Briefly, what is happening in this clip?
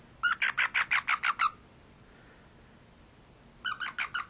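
American bullfrog chirping while held in the hand: two bursts of rapid chirps.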